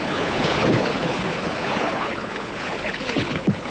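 Surf washing onto a beach, with wind, as an even rushing noise. Faint, distant men's voices call out a few times, once about a second in and twice near the end.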